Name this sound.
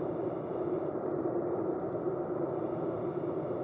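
aircraft engine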